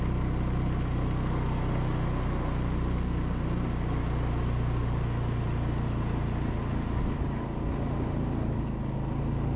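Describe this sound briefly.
A motor vehicle's engine running steadily with a low hum, under road noise.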